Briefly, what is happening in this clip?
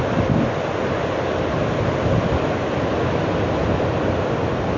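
Ocean surf breaking and washing up a beach.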